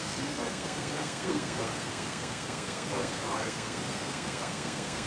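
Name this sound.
recording hiss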